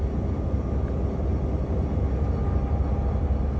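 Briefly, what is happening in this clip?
CSX diesel-electric locomotive's engine running, heard close up from its walkway: a loud, steady low rumble with faint whines that come and go.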